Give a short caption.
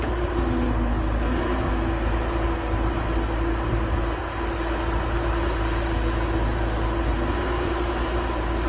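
Heavy diesel engines of an excavator and dump truck running steadily.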